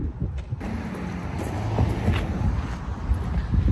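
Steady outdoor noise of wind on the microphone mixed with passing road traffic, thickening about a second in.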